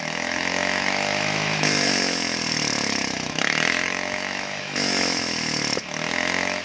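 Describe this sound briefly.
Yamaha Fino 125 scooter's single-cylinder four-stroke engine running through its hollowed-out (bobok) muffler, revved up and down again and again.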